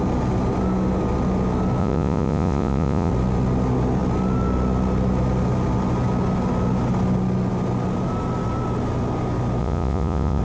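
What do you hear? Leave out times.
Cessna 172's piston engine and propeller droning steadily in flight, heard from inside the cabin.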